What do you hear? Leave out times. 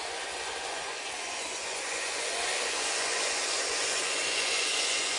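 Radio-controlled model M41 Bulldog tank driving on grass: a steady whir of its electric drive motors, gearboxes and tracks that swells and fades as it moves nearer and farther.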